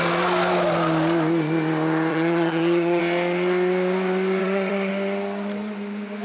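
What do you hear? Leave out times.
Peugeot 106 racing car's four-cylinder engine revving hard through hairpins, its pitch climbing under acceleration and falling back at lifts and gear changes. Several passes cut together.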